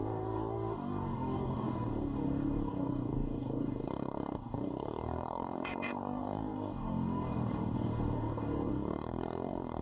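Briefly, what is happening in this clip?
Pit bike's single-cylinder engine being ridden hard along a dirt trail, its pitch rising and falling again and again with throttle and gear changes.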